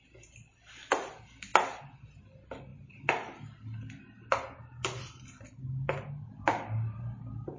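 Metal spoon clinking against a stainless steel bowl while stirring a thick curd dish: about nine sharp, ringing clinks at uneven intervals.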